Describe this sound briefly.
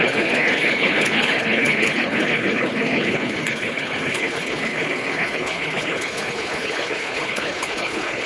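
Model train running along its track: a steady rumble with fast wheel clicking over the rail joints.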